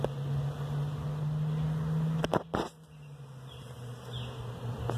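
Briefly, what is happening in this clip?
Honeybees buzzing in flight at the entrance of a very active hive, a steady hum whose pitch rises and falls as bees pass close.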